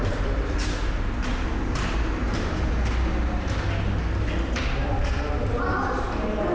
the Dominican Monastery, Ptuj - cloister, ambience
harp, steps, small talks, birds from outside ...
Ptuj, Slovenia, 28 June 2014, 18:39